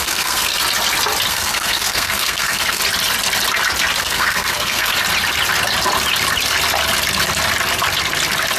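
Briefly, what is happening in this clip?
Tap water pouring steadily into a metal basin as it fills.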